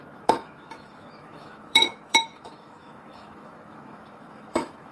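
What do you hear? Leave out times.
Metal cutlery clinking against a ceramic bowl while eating.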